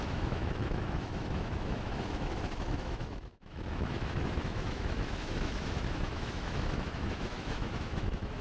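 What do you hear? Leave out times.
Wind rushing over the microphone of a Honda Transalp motorcycle moving at road speed, a steady dense noise that buries the engine.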